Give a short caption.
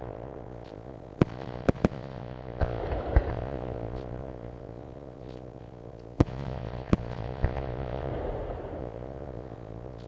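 Aerial firework shells bursting in a display.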